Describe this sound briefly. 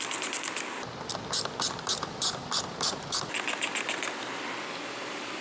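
Hand ratcheting screwdriver clicking while a screw is driven into the plastic grille frame of a bumper cover.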